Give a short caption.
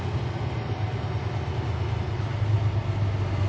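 Cummins ISL9 inline-six diesel engine of a NABI 40-foot transit bus, running steadily under way with a deep, even rumble.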